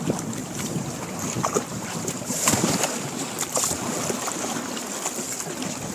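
Choppy water splashing and slapping against a sea kayak's hull and paddle blades as it is paddled through rough, broken water, with wind buffeting the microphone. The splashes are loudest about two and a half to four seconds in.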